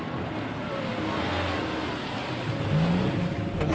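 A classic car driving slowly along a street: steady engine rumble and road noise.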